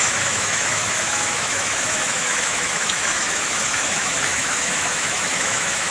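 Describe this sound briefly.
Fountain jets splashing and cascading onto tiered stone steps, heard close: a loud, steady rush of falling water.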